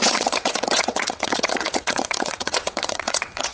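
A small group of people clapping their hands, many quick irregular claps running together.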